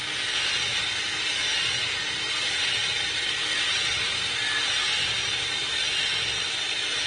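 Pampered Chef Twist & Chop electric chopper running steadily, its motor-driven blade whipping cream into whipped cream.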